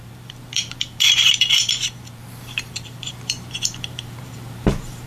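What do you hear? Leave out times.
Steel pistol parts clicking and scraping against each other as the threaded barrel of a stripped HK USP 45 Compact Tactical is worked out of its slide.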